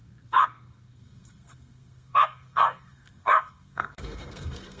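French bulldog barking: five short, sharp barks, spaced irregularly, one about half a second in and four in quick succession between about two and a half and four seconds in. Near the end a steady hiss takes over.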